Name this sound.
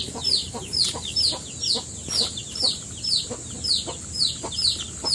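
parakeet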